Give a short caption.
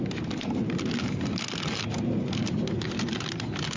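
Irregular light clicking and crinkling as an 8 mm hex socket loosens the oil drain bolt on a motorcycle's oil pan, over a steady low background hum.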